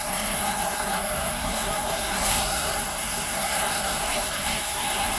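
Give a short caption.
Battery-electric 800-size scale RC helicopter hovering low: a steady whine of the electric motor and spinning rotors over a constant rush of rotor noise, holding an even pitch throughout.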